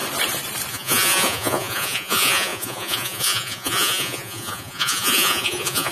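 Hands rubbing and tossing a dry, crumbly laddu mixture of oil-roasted flour, jaggery and dry ginger in a plate: repeated gritty rustling swishes, about one a second.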